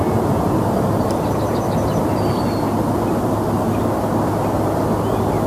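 Distant jet aircraft on the runway, heard far off as a steady low rumble with no clear whine. A few faint bird chirps come about one and a half to two and a half seconds in.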